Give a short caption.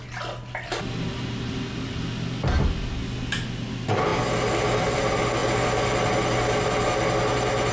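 KitchenAid stand mixer running with its wire whisk whipping heavy cream in the steel bowl, an early stage of churning butter.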